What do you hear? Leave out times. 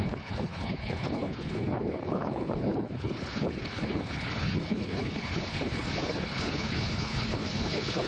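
Boeing 747-400 freighter's four jet engines at takeoff power as it accelerates past on its takeoff roll: a loud, steady roar with a high whine that drops slightly in pitch as the jet goes by.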